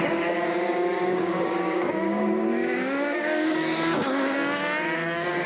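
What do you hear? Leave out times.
Superbike racing motorcycles running at full throttle on a road circuit, several engines at once, their pitch climbing through the gears with sharp drops at each upshift and sweeping down as bikes pass.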